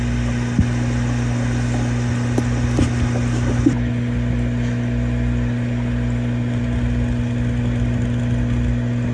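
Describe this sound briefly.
Aquarium air pump humming steadily as it drives a bubbling sponge filter, a low even drone.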